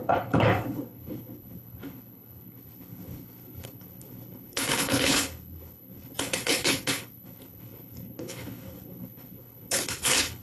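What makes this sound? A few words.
sandpaper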